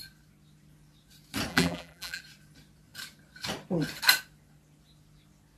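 Metal plunger-type fruit pitter pressed down twice, each press a short cluster of metallic clacks as the stone is pushed out of a plum. The second press, about three and a half seconds in, is the louder. A few light clicks come before, as a plum is set in place.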